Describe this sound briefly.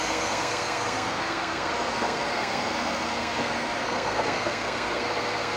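Liebherr 918 wheeled excavator's diesel engine running steadily under hydraulic load.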